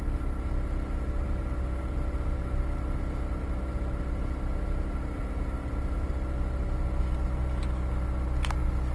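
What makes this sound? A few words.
car engine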